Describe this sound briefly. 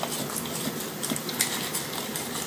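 Terrier-mix dog eating canned wet food mixed with kibble from a glass dish: faint wet chewing and licking with scattered sharp clicks.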